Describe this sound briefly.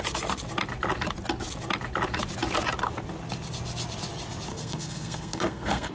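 Hand rubbing and sanding on a small die-cast metal model car part: dense, irregular scratchy strokes.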